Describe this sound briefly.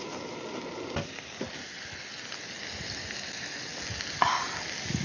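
Pork belly, shrimp and mushrooms sizzling on a round grill pan over a portable butane stove, a steady crackle. A few light clicks and knocks come through.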